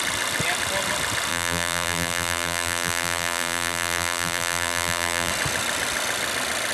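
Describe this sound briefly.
Supercharged four-cylinder petrol engine of a 2017 Volvo XC90 idling steadily, with a fast, even ticking over the running sound. The engine is being checked for random misfires (code P0300).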